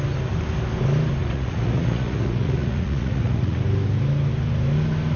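Side-by-side UTV engine running, its revs rising and falling, while driving up a rocky creek bed with creek water splashing around the tyres.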